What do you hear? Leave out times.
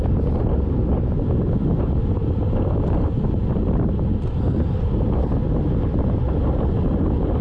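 Wind rushing steadily over the microphone of a camera on a road bike riding downhill at speed, loudest in the low range.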